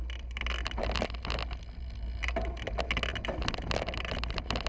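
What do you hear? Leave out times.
YT Capra 27.5 mountain bike riding fast down a dirt trail, heard from a bike-mounted GoPro: wind rumbling on the microphone over tyre noise and constant rattling of the bike over rough ground.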